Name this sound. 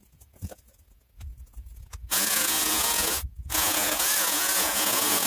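electric chainsaw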